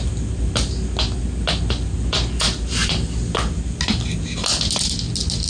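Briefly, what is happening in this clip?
A hen pecking at mealworms and feed on a hard wooden floor and in a plastic container.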